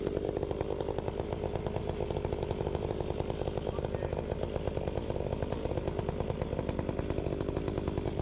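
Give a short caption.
Chainsaw held at full throttle.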